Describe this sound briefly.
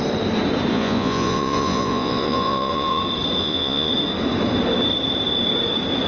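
Double-stack intermodal container cars of a freight train rolling across a steel trestle bridge: a steady rumble of wheels on rail, with long shrill wheel squeals that come and go at several different pitches.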